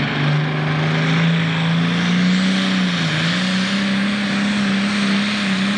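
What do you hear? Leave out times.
Diesel engine of a Pro Stock pulling tractor running flat out under load as it drags the weight sled down the track.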